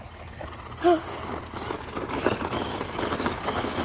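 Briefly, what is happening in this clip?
Child's electric kick scooter rolling on asphalt.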